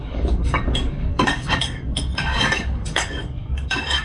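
Metal spoons clinking against ceramic plates and bowls as several people eat, an irregular run of clinks and taps.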